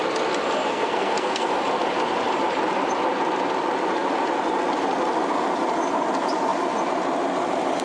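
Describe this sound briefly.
G scale model trains rolling along the track: a steady, even clatter of wheels on the rails.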